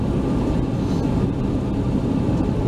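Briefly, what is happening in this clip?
Steady road noise inside a moving car: a deep, even drone of tyres on wet pavement and the engine, unchanging throughout.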